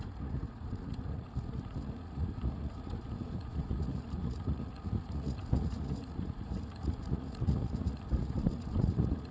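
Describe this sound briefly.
Wind buffeting the microphone of a bicycle-mounted camera, with the bike's tyres rolling on tarmac underneath.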